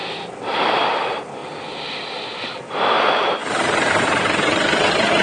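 A person breathing out hard three times in short puffs, then a sudden change to steady outdoor background noise.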